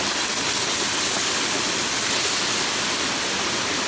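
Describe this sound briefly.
Small waterfall and stream, water rushing steadily over the rocks.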